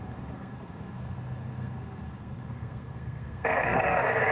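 Freight locomotive's air horn sounding a long blast that cuts in suddenly near the end: a steady chord of several tones at once.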